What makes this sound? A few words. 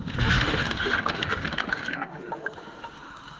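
scuba bubbles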